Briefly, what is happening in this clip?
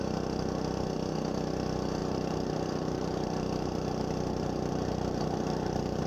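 Monster Moto 105 mini bike's single-cylinder four-stroke engine running steadily at a held throttle.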